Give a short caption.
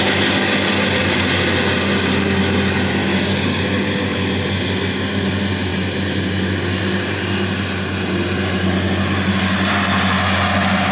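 Case IH CVX 1195 tractor running with its front mower and rear JF-Stoll mower conditioner working: a loud, steady engine and mower drone with a low hum, easing a little as the rig moves away.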